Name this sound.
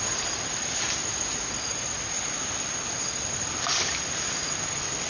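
insects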